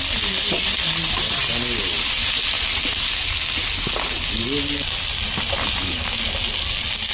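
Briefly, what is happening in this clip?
Hilsa fish pieces sizzling steadily as they fry in hot oil in a karahi, with a few sharp clicks of a metal spatula against the pan as the pieces are turned.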